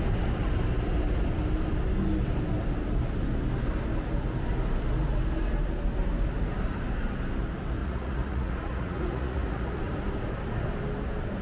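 Steady low rumble of city vehicles in a busy urban centre, with no sharp events.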